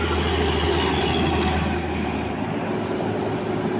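Traffic at a steep hairpin bend: heavy trucks and cars passing, with a steady mix of engine and tyre noise. The low hum drops away about three seconds in, and a fainter steady whine carries on.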